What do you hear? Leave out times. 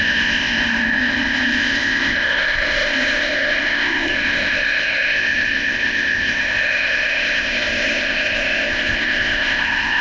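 Onboard sound of a Radical sports-prototype race car driven hard.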